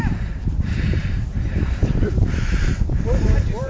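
Wind rumbling on the microphone, with a few short, harsh crow caws: one right at the start and two near the end.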